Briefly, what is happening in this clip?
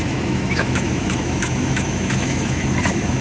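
Diesel car engine idling steadily.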